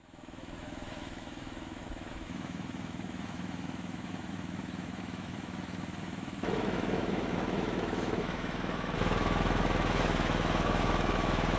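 Engine-driven rice thresher running steadily while rice stalks are fed into it, a small engine's hum with a steady pitch. It gets louder in two steps, about halfway through and again near the end.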